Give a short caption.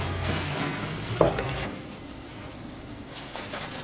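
A person rolling over from face down to face up on a massage mat covered with a paper sheet: paper rustling and body shifting.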